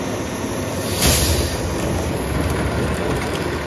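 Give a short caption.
Western Star garbage truck with a Pak Mor rear-loader body working, its diesel engine running throughout.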